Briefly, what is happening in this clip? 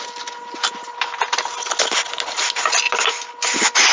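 Small wooden trim pieces being handled, rubbed and scraped against a wooden box, with scattered clicks and taps. Three stretches of rasping rubbing stand out.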